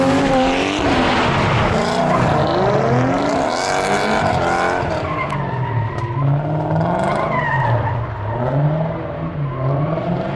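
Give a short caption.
Two Toyota Mark II drift cars sliding in tandem: engines revving up and down over and over under loud tyre squeal.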